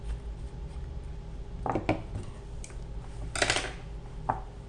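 A few short taps and scrapes of painting materials being handled, such as a brush against paint pots or the palette. The loudest is about three and a half seconds in, over a faint steady hum.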